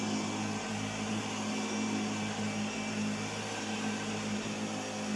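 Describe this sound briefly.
1975 Hoover Starlight U2002 upright vacuum cleaner running steadily as it is pushed back and forth over carpet: a steady motor hum with a thin high whine above it.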